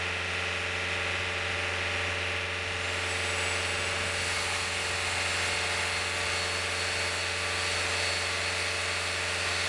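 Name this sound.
motor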